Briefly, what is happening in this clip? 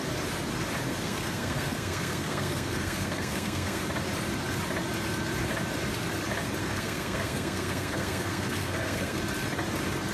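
Heidelberg GTO 52-4 four-unit sheetfed offset press running: a steady, dense mechanical clatter of fast ticks with a steady high tone.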